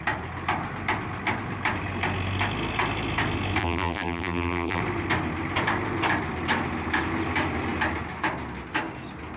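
Tipper truck's diesel engine running while its raised body comes down, with a sharp regular click about two and a half times a second that stops about eight and a half seconds in.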